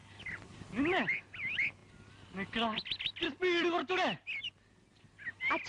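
A person's voice calling out in short drawn-out phrases, rising and falling in pitch, with small birds chirping in short quick notes.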